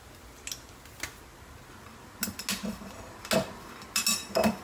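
Light clicks and knocks of a glass jar being handled on a countertop while a cloth cover is fitted over its mouth, scattered and faint at first, then louder and bunched together in the second half.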